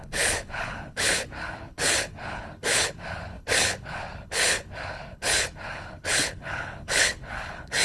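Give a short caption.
A woman's rapid breath-of-fire breathing.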